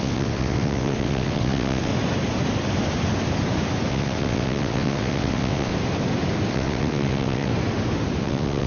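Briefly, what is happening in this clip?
A waterfall's falling water rushing, a steady even noise.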